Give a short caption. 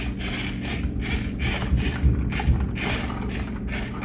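Rokenbok radio-controlled toy dump truck's small electric motor and plastic gears running in many short stop-start spurts as it is driven.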